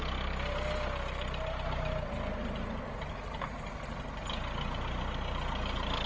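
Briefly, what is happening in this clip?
Diesel engine of a Case 580E backhoe loader running steadily as it drives with a loaded pallet on its forks.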